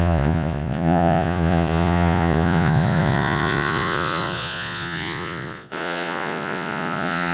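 Off-road trophy truck's engine running at high revs as the truck races over desert dirt, its pitch rising and falling. The sound breaks off abruptly about six seconds in, then returns and swells as the truck comes close again.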